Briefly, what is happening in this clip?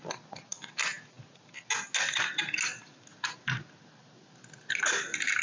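Plastic and metal parts of a wall switch clicking and clattering as they are handled and fitted back together.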